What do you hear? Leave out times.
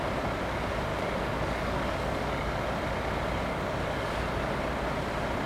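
Steady traffic noise from cars waiting at a closed railway level crossing, with an even mid-pitched hum.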